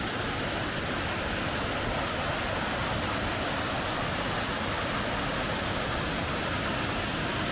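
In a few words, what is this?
waterfall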